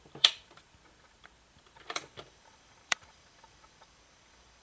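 Sharp plastic clicks and clunks from a hand working the controls of a Fostex X-18 four-track cassette recorder: a loud click about half a second in, a few more around two seconds, and one sharp click about three seconds in, over a faint steady hiss.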